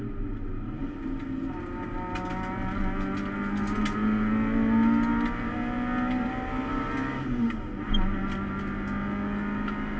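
Toyota Starlet EP91 race car's 1.3-litre 4E-FE four-cylinder engine heard from inside the stripped cabin, pulling under load with its pitch slowly rising. The pitch drops back about seven and a half seconds in, with a brief thump just after.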